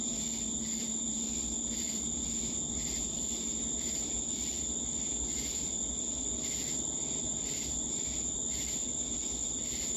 Soundscapes > Nature
Night noises with cicadas, crickets and shakers.